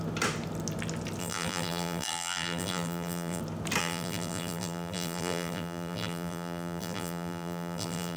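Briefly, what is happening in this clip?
A metal spoon scraping creamy pasta out of a nonstick frying pan, with soft scrapes and clicks.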